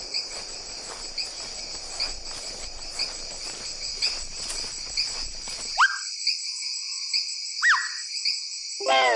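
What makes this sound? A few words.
cricket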